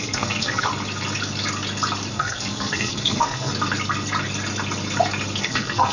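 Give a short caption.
Aquarium water bubbling and trickling.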